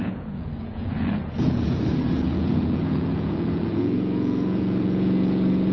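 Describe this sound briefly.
Engines of tractor-tired mud-bog trucks.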